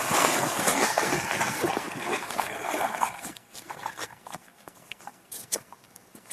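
Rustling and rubbing noise from a phone being handled, its microphone brushed and covered, for about three and a half seconds; then quieter, with a few faint clicks.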